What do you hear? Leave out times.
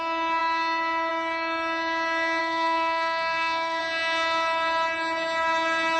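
Indian Railways electric locomotive's horn sounding one long, unbroken blast as it approaches.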